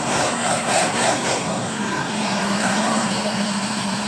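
Nitro RC truck's 3.3 glow engine revving up and down in quick repeated throttle blips, then settling into a steady even note about one and a half seconds in.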